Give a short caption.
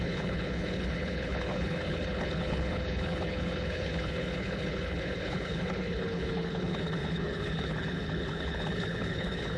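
Motorcycle engine running steadily while cruising.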